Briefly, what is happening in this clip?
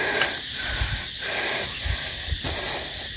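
Footsteps on soft, wet soil, a few irregular soft thuds, over a steady hiss.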